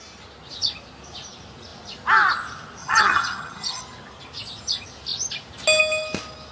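A crow caws twice, with small birds chirping faintly throughout. About five and a half seconds in, a short metallic ringing tone starts suddenly and dies away, followed by a click.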